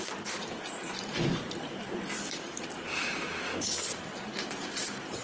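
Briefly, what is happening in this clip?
Someone eating a home-cooked meal of rice and kimchi stew.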